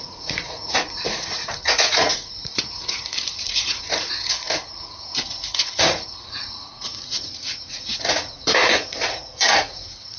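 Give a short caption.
Metal kebab skewers scraping and clinking against a steel tray as grilled meat is slid off them onto flatbread, with bread being torn. The scrapes and clinks are short and irregular.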